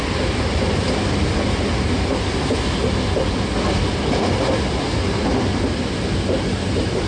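Hankyu electric train car running at speed, heard from inside the cabin: a steady rumble of wheels on rail under a low hum, with irregular clacks over the track that bunch together about four seconds in.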